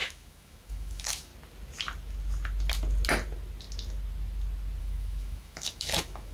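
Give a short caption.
Clear slime being squeezed out of a plastic piping bag.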